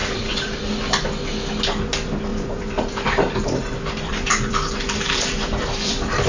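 Close-up eating sounds of two people chewing mouthfuls of lettuce and cabbage leaf wraps with meat, with many short, irregular mouth clicks and crunches over a steady low hum.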